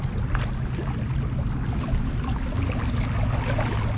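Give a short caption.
Gentle sea water lapping at the rocky shoreline under a low, steady wind rumble on the microphone.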